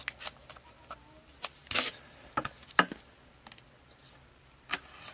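Trading cards and a clear plastic card holder being handled on a tabletop: scattered soft clicks and brief rustles, a few sharper ones about one and a half and two and a half seconds in.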